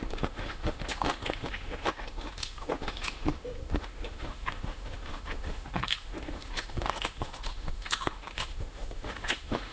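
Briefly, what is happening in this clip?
Close-miked eating sounds of rice noodles in soup (luosifen): slurping, chewing and small clicks of chopsticks and a plastic spoon.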